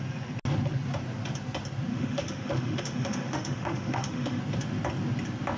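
Eggs being beaten by hand in a ceramic bowl: a utensil clicks against the bowl in irregular taps, a few a second, over a steady low hum.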